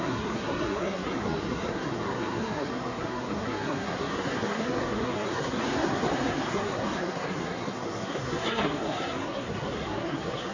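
Ocean surf washing steadily onto the shore, with wind buffeting the microphone.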